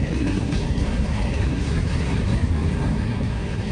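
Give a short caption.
Freight cars (covered hoppers, boxcars and tank cars) rolling past close by: a loud, steady noise of steel wheels on rail.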